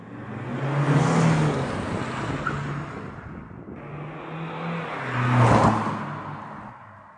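Mercedes-Benz C-Class diesel sedan driving past twice, its engine note and tyre rush swelling and fading each time. The second pass, about five and a half seconds in, is the louder and sharper whoosh.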